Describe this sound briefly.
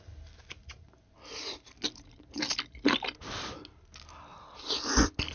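A person eating close to the microphone: irregular chewing and biting with sharp clicks.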